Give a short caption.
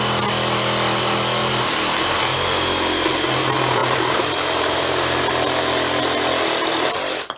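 Black+Decker BDCR18N 18 V cordless reciprocating saw cutting through a wooden beam with its supplied wood blade, running continuously, its pitch shifting a little as it goes.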